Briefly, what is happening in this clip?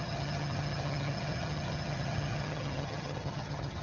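Harley-Davidson 1340 Evolution air-cooled V-twin idling cold, now firing on both cylinders after a missing spark plug connection had left it running on one.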